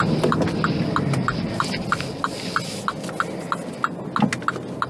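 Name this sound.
turn signal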